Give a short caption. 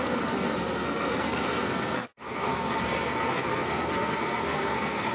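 Borewell drilling rig drilling, its drill rod turning in the borehole: a steady, dense mechanical noise at an even level.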